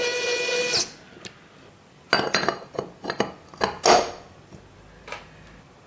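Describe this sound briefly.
A small electric precision screwdriver whines steadily as it drives screws into a metal model-engine block.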